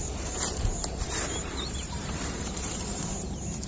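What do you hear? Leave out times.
Field insects trilling steadily at a high pitch.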